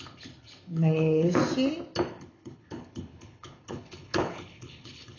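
A metal fork clinking against a glass bowl in many quick, irregular clinks as it beats milk into eggs.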